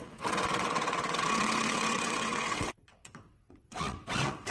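Power driver running a railing bolt down into its drilled hole, drawing the pontoon railing down onto the fence riser. It runs steadily for about two and a half seconds and stops abruptly, then gives a few short bursts near the end as the bolt is snugged.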